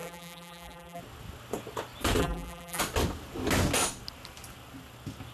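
A cluster of loud knocks and thumps, the strongest about two seconds in and again near four seconds, inside a travel trailer.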